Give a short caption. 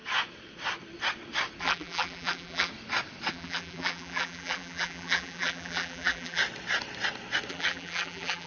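Trix S 2/6 H0 model steam locomotive running with its sound playing steam exhaust chuffs. A short hiss comes first.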